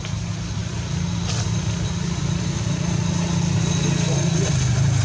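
A motor vehicle engine running steadily with a low hum, growing louder toward the end.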